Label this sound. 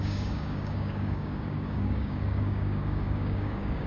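hum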